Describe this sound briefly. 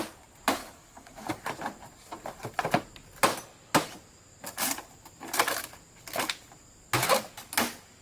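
Green bamboo pole being split lengthwise into strips.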